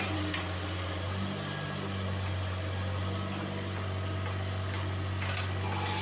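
Mini excavator's diesel engine running steadily under load as the arm works, with a brief knock just after the start.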